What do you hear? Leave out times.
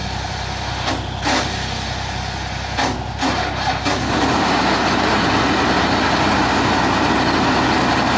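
Heavy vehicle's engine idling steadily.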